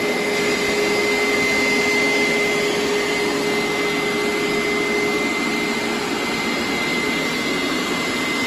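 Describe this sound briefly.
Hoover SteamVac Dual V carpet cleaner running steadily while extracting a rug, its suction motor giving a loud, even rush with a steady high whine.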